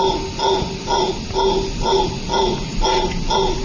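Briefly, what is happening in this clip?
Mantled howler monkey howling.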